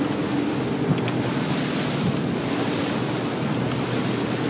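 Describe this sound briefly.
Motorboat engine running steadily, with wind buffeting the microphone and water rushing past the hull.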